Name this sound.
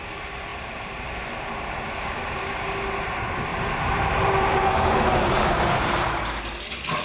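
road traffic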